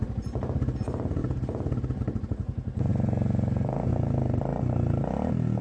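Royal Enfield Classic 350 single-cylinder exhaust thumping at a steady idle, then revved about two and a half seconds in, louder, with the pitch rising and falling as the throttle is worked. The exhaust note has been altered by a modification rather than a silencer change.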